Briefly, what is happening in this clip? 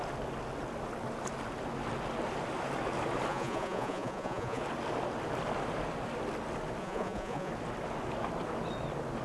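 Wind buffeting the microphone over choppy inlet water, with the low drone of boat outboard engines running underneath; the drone shifts in pitch a few times.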